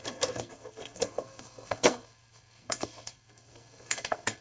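Laser engraver's controller housing being slid along the frame's slotted extrusion rail on T-nuts: a run of small clicks and scrapes, the sharpest about two seconds in.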